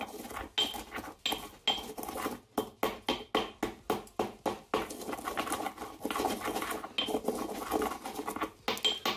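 Ceramic pestle knocking and grinding in a ceramic mortar, crushing dry flakes of graphite-filled styrofoam plastic into small pieces. The strikes come in a quick run around the middle, then give way to steadier scraping, with a few more knocks near the end.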